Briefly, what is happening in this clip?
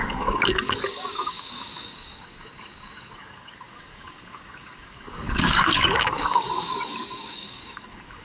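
Scuba diver breathing through a regulator underwater.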